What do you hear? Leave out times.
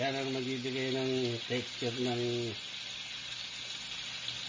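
Pork chops frying in butter in a cast-iron skillet: a steady sizzling hiss.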